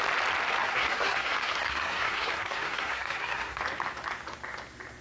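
Studio audience applauding, the clapping fading away over about five seconds.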